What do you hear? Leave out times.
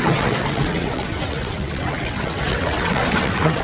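Seawater sloshing and lapping against breakwater rocks, with wind buffeting the microphone and a steady low drone underneath.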